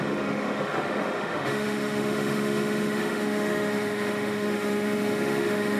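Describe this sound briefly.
Small outboard motor on a rowboat running steadily.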